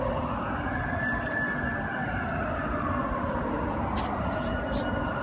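Ambulance siren wailing: the pitch rises quickly, holds high, then falls slowly over a few seconds before rising again near the end, over a low background rumble.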